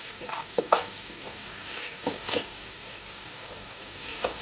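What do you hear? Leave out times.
Hands working butter cookie dough in a stainless steel mixing bowl: irregular soft knocks and scrapes of fingers and dough against the metal.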